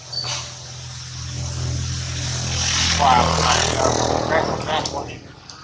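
A motor engine passing by: a low steady hum that swells to its loudest about three seconds in, then fades away.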